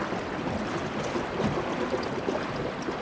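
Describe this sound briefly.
Steady rush and splash of water along the hull of a 1960 O'Day Osprey sailing dinghy running downwind, with wind, no single event standing out.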